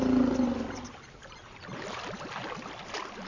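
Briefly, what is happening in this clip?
African elephants drinking at a pool.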